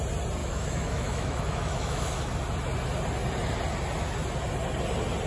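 Heavy military vehicles driving: tanks and trucks giving a steady low engine rumble.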